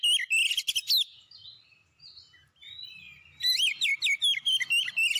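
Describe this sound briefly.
Caged oriental magpie-robin singing.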